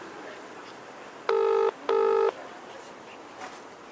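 British telephone ringing tone heard down the line: one double ring, two short equal bursts a fifth of a second apart, over faint line hiss while the call waits to be answered.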